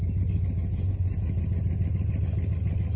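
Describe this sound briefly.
Ford XB Falcon ute's engine running with a steady low rumble as the car is moved slowly.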